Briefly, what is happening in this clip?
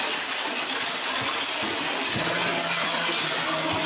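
Water gushing steadily from an inlet jet into a shallow pool that is still being filled, a constant splashing rush.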